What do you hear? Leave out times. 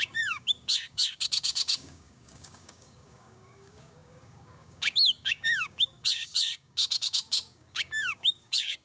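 Long-tailed shrike (cendet) singing fast.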